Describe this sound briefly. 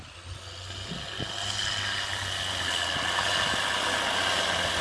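Fendt tractor's diesel engine running steadily as it pulls a forage wagon up onto a silage clamp.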